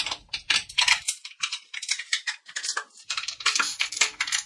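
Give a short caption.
Plastic wrapper of a QBO soft caramel crinkling and crackling in gloved hands as it is twisted and unwrapped: dense runs of quick crackly clicks.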